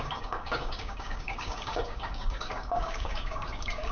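Water poured from a glass jug through a metal mesh strainer, splashing and trickling unevenly into the container below.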